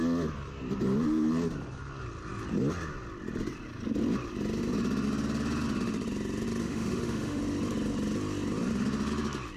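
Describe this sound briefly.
Yamaha YZ250 two-stroke dirt bike engine under way, its revs rising and falling over and over as the throttle is worked, with brief drops off the throttle, heard close up from the rider's helmet camera.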